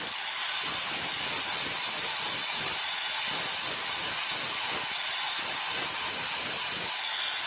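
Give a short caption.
Electric angle grinder running steadily with a high whine, its abrasive disc hissing against a rusty steel rod as it grinds the rust off.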